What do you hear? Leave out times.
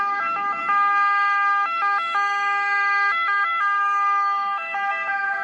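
Sirens of several civil-protection emergency vehicles sounding at once as they drive past in convoy, their tones overlapping into a loud, steady wail.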